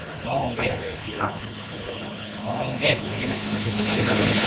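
Crickets chirping steadily, with a motorcycle engine idling low underneath.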